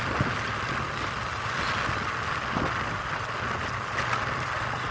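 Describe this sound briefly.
Engine of a small vehicle running steadily while it is ridden along a road.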